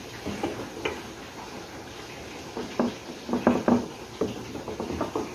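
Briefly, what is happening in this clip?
Wooden spatula tapping and scraping against a glass baking dish while spreading a thick creamy sauce.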